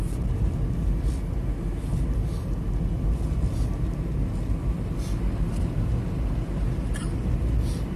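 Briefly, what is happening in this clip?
A car driving along, heard from inside the cabin: a steady low rumble of engine and road noise.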